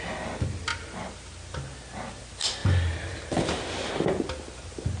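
Cardboard shipping box being handled: scattered light taps and a few soft thumps as it is turned and lifted, the loudest about two and a half seconds in.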